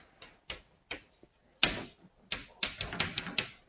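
Chalk faintly tapping and ticking on a blackboard as an equation is written: a handful of soft, separate ticks, mostly in the second half.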